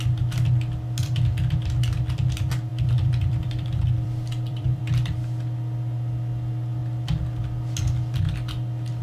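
Typing on a computer keyboard: a quick run of keystrokes for about five seconds, then a few scattered taps, over a steady low hum.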